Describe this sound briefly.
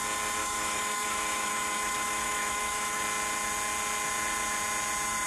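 Desktop CNC router carving, its spindle running with a steady high whine made of several tones.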